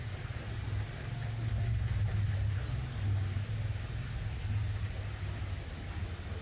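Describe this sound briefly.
A steady, even hiss like rain or running water, with irregular low rumbles from the phone being carried and handled.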